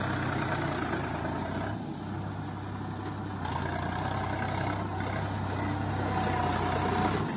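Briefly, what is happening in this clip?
Sonalika tractor's diesel engine running steadily at low revs as the tractor reverses slowly.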